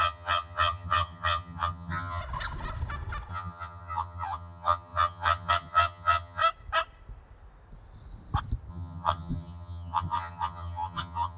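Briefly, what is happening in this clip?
Wild turkeys calling.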